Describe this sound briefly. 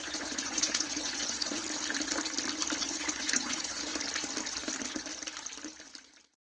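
Steady splashing and trickling of water.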